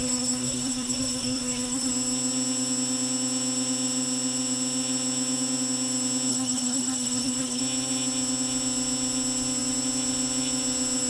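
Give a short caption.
Quadcopter's electric motors and propellers running steadily in flight, heard close up from the onboard camera as a constant whine at one pitch.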